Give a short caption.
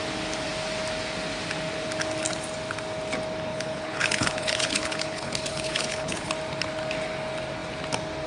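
Hands handling a roach-bomb fumigation canister, its foil sachet and plastic cup and lid: scattered crinkles and light plastic clicks.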